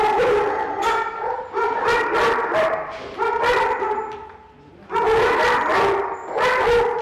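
Dogs in kennel pens barking and yelping, call after call, with a short lull about four seconds in before the barking starts up again.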